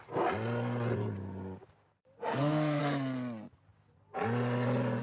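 Moose calling: three long, drawn-out, low-pitched calls of about a second and a half each, coming about every two seconds, with the end of an earlier call right at the start.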